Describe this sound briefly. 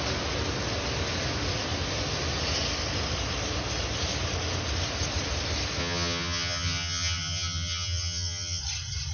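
Long freight train of loaded open wagons and a two-section electric locomotive passing close by: a steady rumble of wheels on rail.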